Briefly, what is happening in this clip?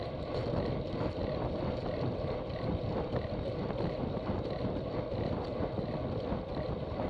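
Wind rushing over a handlebar-mounted action camera's microphone, with road bike tyre noise on asphalt, as the bike rides at speed.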